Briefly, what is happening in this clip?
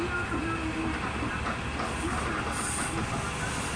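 Cabin of a KiHa 200 series diesel railcar under way: the railcar's engine drone and wheels running on the rails, with scattered clicks over the track.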